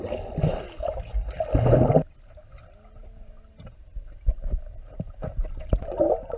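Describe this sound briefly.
Dogs paddling in a swimming pool, heard through an underwater camera: muffled churning and gurgling water.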